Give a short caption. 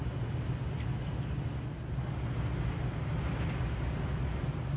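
Steady in-cab noise of a pickup truck carrying a truck camper, cruising at about 55 mph in high winds: a constant low drone of engine and tyres with wind and road noise over it.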